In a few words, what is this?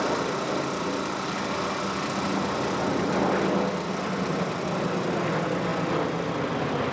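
airplane engine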